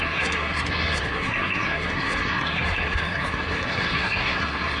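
A bird calling faintly, a short high double chirp repeated about every second and a quarter, over a quiet steady outdoor background.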